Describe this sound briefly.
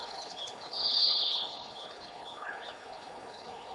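Birds calling in open parkland.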